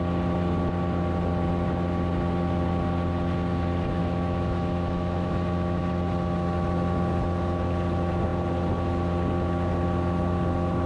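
Small outboard motor running steadily under way, its pitch holding even, over a steady rush of water and wind.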